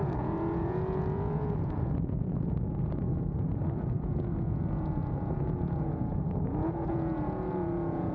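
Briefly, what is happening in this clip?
Chrysler 300's 6.4-litre HEMI V8 breathing through long-tube headers and a Corsa exhaust while driving. Its pitch climbs several times under acceleration and falls away in between.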